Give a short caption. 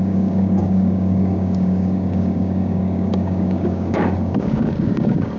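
Steady low drone of a boat engine.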